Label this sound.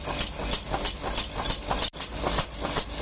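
hammer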